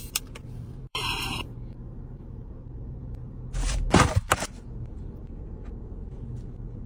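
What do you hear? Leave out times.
Takeaway food packaging being handled: aluminium foil crinkling and plastic and foam containers scraping and crackling in a string of short bursts, over a low steady hum.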